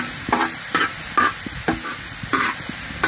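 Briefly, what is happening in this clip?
Chopped vegetables sizzling as they fry in a wide, shallow metal pan.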